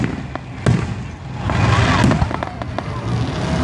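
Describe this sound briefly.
Aerial fireworks shells bursting overhead.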